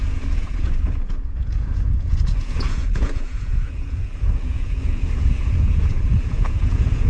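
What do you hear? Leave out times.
Wind buffeting the microphone during a mountain bike ride on a dirt trail, over the rolling noise of the tyres.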